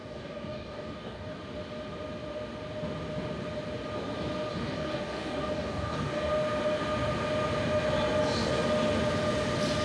Binaural recording made on a platform at Train station Hollands Spoor, The Hague.
The Hague, The Netherlands